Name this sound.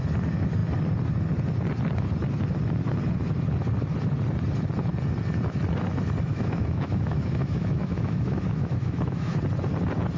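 motorcycle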